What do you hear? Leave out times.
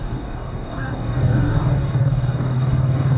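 Motorcycle engine running under way, its note swelling and easing with the throttle.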